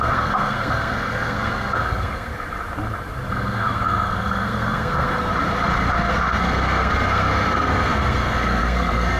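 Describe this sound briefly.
Adventure motorcycle running steadily along a rough gravel track through a rock tunnel.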